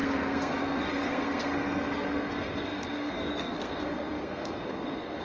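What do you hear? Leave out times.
Berlin S-Bahn class 477 electric train running away from the listener: its running noise and a steady low hum fade as it recedes, with a few faint clicks of wheels over the rails.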